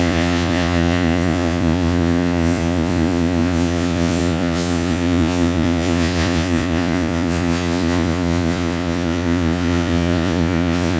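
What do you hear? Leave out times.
Double-stack container train's well cars rolling past steadily, steel wheels on the rails making a continuous loud rumble, with faint high squeals now and then.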